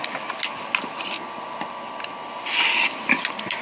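A few sharp clicks and taps of a clear plastic quilting ruler being set down and pressed onto a cutting mat over fabric, with a short scraping rustle about three quarters of the way through.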